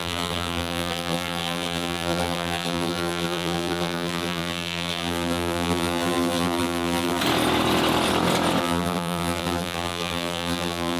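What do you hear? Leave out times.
Small engine of a kids' ride-on tractor running steadily under load as it drags a plow through dry dirt, with the plow's tines clattering and scraping over the ground.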